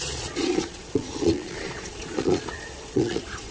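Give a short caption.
Onions frying in oil in a kadhai, with a steady sizzle, while a spoon stirs them, knocking and scraping against the pan in repeated, irregular strokes. The onions are starting to brown.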